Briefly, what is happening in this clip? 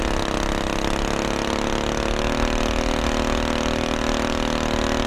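Predator 212 single-cylinder engine on a mud motor kit, souped up from 6.5 to about 9 horsepower, running hard and pushing a small aluminium jon boat upstream. It runs loud and steady, its pitch wavering slightly.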